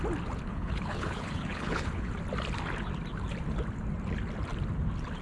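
Legs wading through shallow estuary water: continuous sloshing and light splashing over a steady low rumble.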